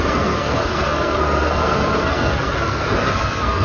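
Honda Activa scooter's single-cylinder engine running steadily while riding, with a faint whine that eases slightly lower near the end, over a steady hiss of road and wind noise.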